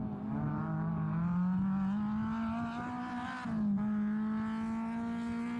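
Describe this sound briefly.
Rally car engine running hard at high revs.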